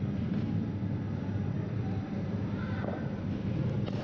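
A steady, loud low hum fills the indoor cricket nets hall. A single sharp knock comes near the end, the kind a cricket bat meeting a ball or a ball striking the pitch makes.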